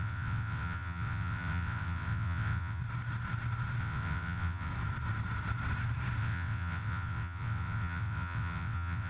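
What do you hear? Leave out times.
Car driving steadily at full speed on an asphalt road: a constant low drone of engine and road noise, unchanging throughout.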